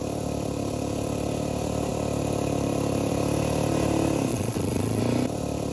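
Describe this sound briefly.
Engine of a radio-controlled Gipsy Moth model plane running steadily.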